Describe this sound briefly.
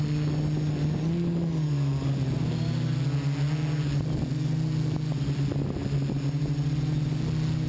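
Multirotor drone's Tiger Motor MT-4006 brushless motors and propellers, heard from the onboard camera.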